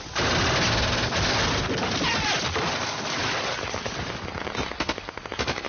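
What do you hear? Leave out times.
War-film battle soundtrack.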